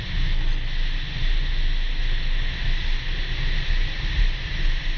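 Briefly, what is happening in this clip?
Car driving at speed, heard from a camera mounted outside on the bonnet: steady wind and road noise over a low engine rumble.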